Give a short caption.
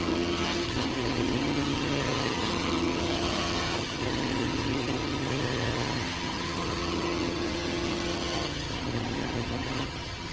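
Porsche 911 (993) 3.6-litre air-cooled flat-six heard from inside the cabin under hard acceleration. It climbs in pitch through each gear and drops back at each upshift, several times over, over a steady rumble of tyre and road noise.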